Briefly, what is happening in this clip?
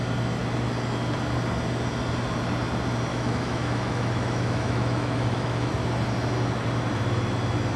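A steady low hum and rumble.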